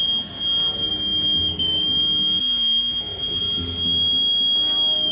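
Boatswain's call piped into the ship's broadcast handset: one long, steady, high whistle note that lifts slightly in pitch just before it cuts off near the end.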